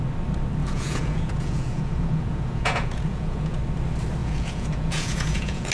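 Hardcover picture book being handled and moved, giving a few brief rustles and a sharp knock near the end, over a steady low hum.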